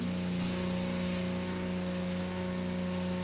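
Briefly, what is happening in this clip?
A live electric bass and drum kit playing loud, with the bass holding a heavy, distorted drone over cymbals and drums.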